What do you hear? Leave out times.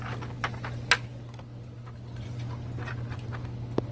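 Puppy crunching dry kibble while nosing among empty plastic water bottles in a plastic kiddie pool, with scattered crinkles and knocks of the bottles.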